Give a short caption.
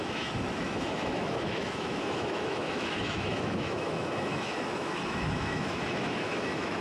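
Airbus A320 jet engines on landing approach, touchdown and rollout: a steady rush of engine noise with a faint high whine.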